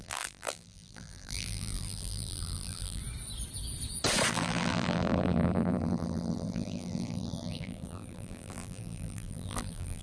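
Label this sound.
rifle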